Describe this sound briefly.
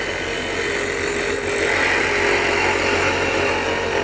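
Wood lathe spinning a dry branch, which the turner believes is pear, while a gouge roughs it down.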